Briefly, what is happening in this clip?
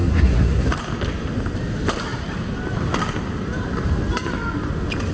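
Badminton rally.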